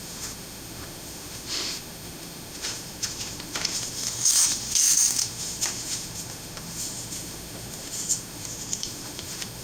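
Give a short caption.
A printed book page being split into strips: a sharp click.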